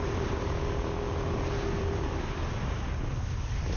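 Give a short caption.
Four-stroke kart engine running hard on a lap, its note rising and falling with the throttle.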